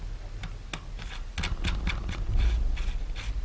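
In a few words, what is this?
lock nut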